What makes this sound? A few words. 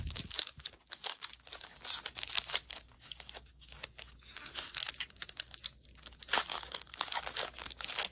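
foil wrapper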